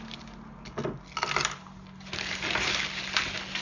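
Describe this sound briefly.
Plastic bag of crushed ice crinkling as a hand scoops ice out, with ice pieces clinking and dropping into a glass of smoothie in a few sharp clicks.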